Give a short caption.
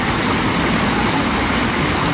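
Small forest waterfall, water pouring over rocks in a steady, even rush.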